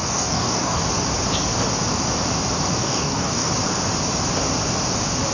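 Steady, unbroken high-pitched buzzing of an insect chorus, with a low outdoor rumble underneath.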